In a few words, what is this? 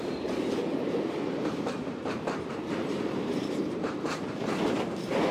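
freight train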